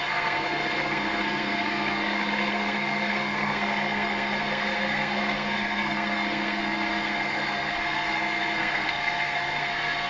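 Milling machine running steadily, its home-made form-relieved gear cutter cutting teeth into a steel gear blank: an even mechanical hum with a faint regular pulse.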